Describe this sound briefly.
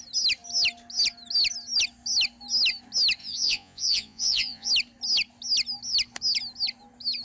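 Oriental magpie-robin nestlings begging.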